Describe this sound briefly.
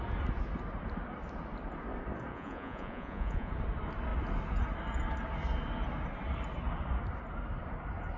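easyJet Airbus A320-family jet airliner on its takeoff roll and climb-out.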